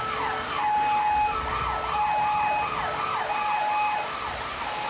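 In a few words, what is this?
siren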